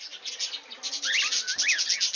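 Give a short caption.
Aviary cockatiels calling.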